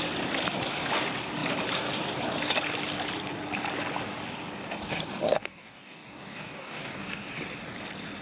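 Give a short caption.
Water splashing and sloshing around a sea kayak as it is paddled, with a few small splashes scattered through.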